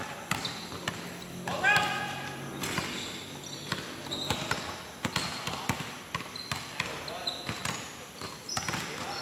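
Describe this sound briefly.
A basketball bouncing and being dribbled on a hard court, short thuds scattered throughout, with players' voices calling and talking over it.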